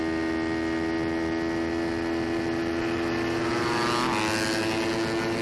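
Onboard sound of a Yamaha Mio 4V scooter with a 230cc engine, running steadily at race pace. About three and a half seconds in, a second motorcycle's engine note rises and then falls away as it comes alongside.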